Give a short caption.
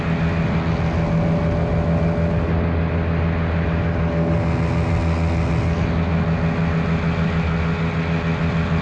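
Miniplane Top 80 paramotor's two-stroke engine running steadily in flight, with a rushing air hiss that swells and fades several times.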